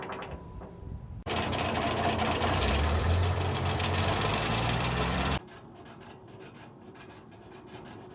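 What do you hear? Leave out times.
A log lands with a heavy thump and a ringing tone on a steel sawmill carriage.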